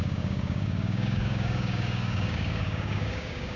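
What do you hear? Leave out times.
Suzuki V-Strom motorcycle engine running at low speed through tight full-lock turns, its pitch rising and falling with the throttle.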